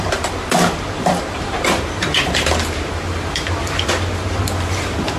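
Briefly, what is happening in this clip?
Scattered light clicks and taps.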